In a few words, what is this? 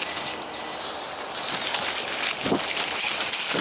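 outdoor ambience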